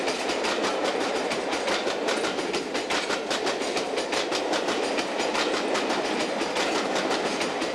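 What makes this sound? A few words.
steam train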